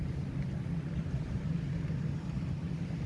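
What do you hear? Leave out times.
Steady low drone of motorboat engines as a line of powerboats cruises past, over choppy water and wind buffeting the microphone.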